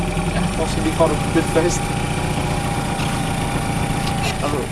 Anholt Havn, Denmark - Small boat
The recording is made by the children of Anholt School and is part of a sound exchange project with the school in Niaqornat, Greenland. It was recorded using a Zoom Q2HD with a windscreen.